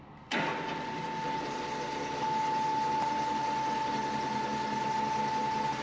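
Two-post car lift's electric motor switching on under half a second in with a clunk, then running steadily with a constant whine as it raises the car.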